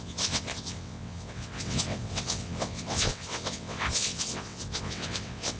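Wood campfire crackling, with irregular sharp pops scattered through it.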